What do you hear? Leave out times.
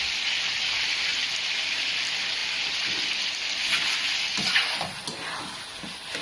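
Chicken gizzards frying in a pan with a little freshly added oil.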